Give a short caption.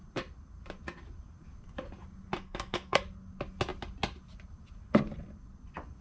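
Plastic paint-mixing cup and spray gun cup being handled on a wooden workbench: scattered clicks, taps and knocks.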